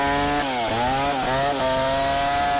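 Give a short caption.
Stihl 070 two-stroke chainsaw ripping lengthwise through a kubi log in a freehand milling cut.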